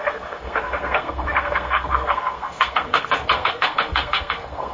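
A dog panting fast, in short, even breaths that grow louder and more regular for a couple of seconds past the middle.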